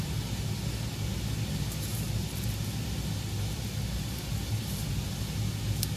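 Steady low rumbling hum, with a faint short tick about five and a half seconds in.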